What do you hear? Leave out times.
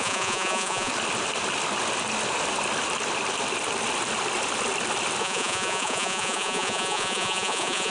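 Water pouring steadily from an inlet into a pond, splashing onto the surface in a continuous stream.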